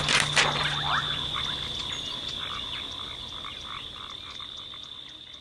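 A few quick knocks at the start, then a night chorus of frogs and chirping insects with one steady high trill, fading out slowly.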